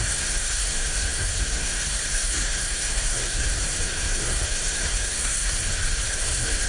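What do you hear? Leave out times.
Steady hiss of an artificial underwater leak picked up by a hydrophone, with a low rumble beneath and a few faint, irregular low knocks.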